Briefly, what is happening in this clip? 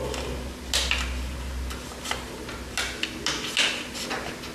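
Light, sharp clicks and taps, about a dozen at uneven intervals, as a plastic-coated wire paper clip is worked onto the edge of a notebook page.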